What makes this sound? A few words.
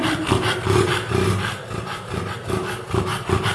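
dog panting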